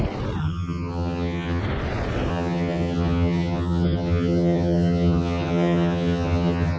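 Twin engines of a Sea Ray 400 Sundancer cruiser running steadily at speed, a constant drone mixed with the rushing hiss of water spraying off the hull.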